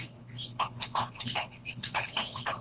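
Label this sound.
stylus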